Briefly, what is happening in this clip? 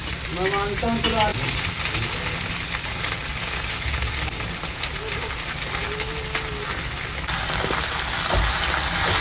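Chopped okra sizzling as it fries in hot oil in a wok.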